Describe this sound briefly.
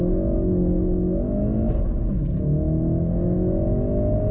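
Ford Focus RS's turbocharged 2.3-litre four-cylinder with an aftermarket intake, heard from inside the cabin at full throttle in a 0–100 km/h run. The engine revs climb, and the pitch falls back at each of two upshifts.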